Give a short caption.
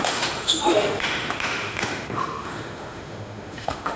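Table tennis rally: the celluloid-type ball being struck by rubber-faced bats and bouncing on the table, a quick series of sharp clicks.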